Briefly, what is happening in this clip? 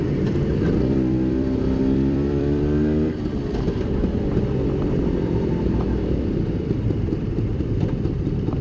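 Vespa PX150's two-stroke single-cylinder engine with a SIP Road 2.0 exhaust, heard from the saddle while riding.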